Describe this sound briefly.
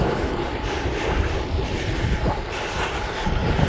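Wind buffeting a bike-mounted camera's microphone over the rolling noise of a bicycle's tyres on an asphalt road shoulder.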